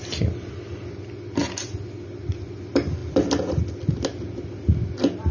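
Dial of a Master Lock dial combination padlock being turned by hand, with irregular small metallic clicks and taps as the lock is handled. A faint steady hum runs underneath.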